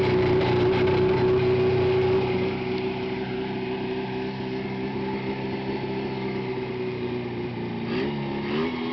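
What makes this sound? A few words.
ATV engine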